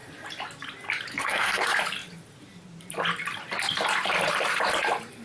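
Cayuga duck splashing the water in a bathtub as it bathes, in two spells: one about a second in, and a longer one from about two and a half seconds in lasting nearly two seconds.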